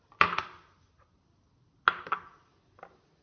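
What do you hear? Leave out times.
Small glass bowls being picked up and set down on a stone countertop.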